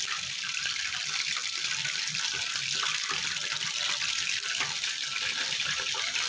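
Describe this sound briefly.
Chicken 65 pieces deep-frying in hot oil in a steel kadai, sizzling steadily with fine crackles. The pieces are cooked through and are being scooped out with a perforated skimmer.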